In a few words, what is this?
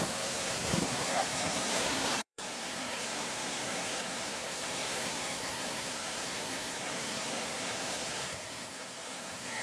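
river rapids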